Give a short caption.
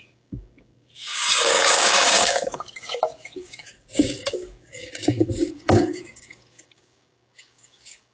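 Kitchen foley.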